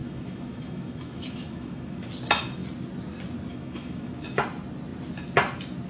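A metal fork clinks against a dinner plate three times, about two, four and five seconds in, as it spears salad.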